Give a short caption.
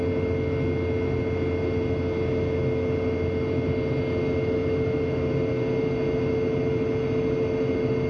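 Boeing 717-200's rear-mounted Rolls-Royce BR715 turbofan heard from inside the cabin at climb power: a loud, steady drone with a strong steady hum and several higher steady tones over it. This is the 'buzzsaw' tone of the fan blade tips running supersonic at high thrust.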